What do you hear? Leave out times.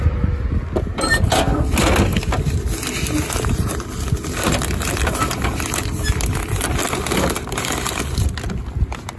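Paper wrapping rustling and crinkling as a bundle of cilantro wrapped in newsprint-style paper is pulled out of a vending machine's delivery slot. The slot's flap and the machine give a run of sharp knocks and clicks.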